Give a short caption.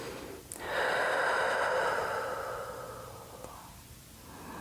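A woman's slow, deep yoga breaths, heard as long airy swells.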